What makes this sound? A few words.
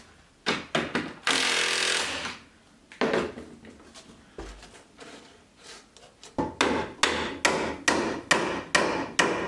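sanding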